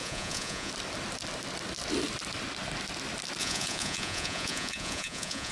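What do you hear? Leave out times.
Wood campfire crackling, with sharp pops scattered at irregular intervals, over a steady sizzle of marinated beef intestine (kotechan) grilling on an iron griddle plate.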